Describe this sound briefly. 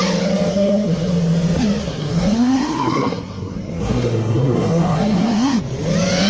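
FPV racing quadcopter's brushless motors and propellers whining, the pitch rising and falling with the throttle.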